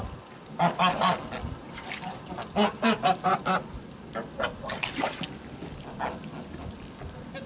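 A flock of domestic white geese honking: loud runs of repeated honks about half a second in and again about two and a half seconds in, then scattered quieter honks.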